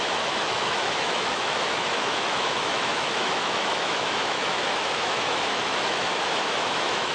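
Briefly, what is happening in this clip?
Loud, steady rush of a fast white-water mountain river pouring over boulders.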